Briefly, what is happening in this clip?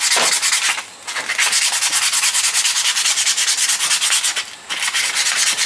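Hand sanding a small wooden swimbait body with sandpaper: runs of quick back-and-forth rubbing strokes.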